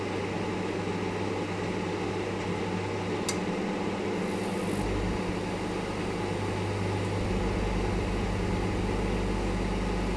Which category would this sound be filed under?
Sound effects > Objects / House appliances